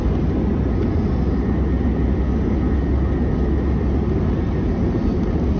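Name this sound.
jet engine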